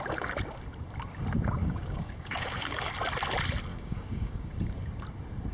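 Choppy water lapping and splashing close to the microphone, with a louder splash lasting about a second near the middle, over a steady low rumble of wind on the microphone.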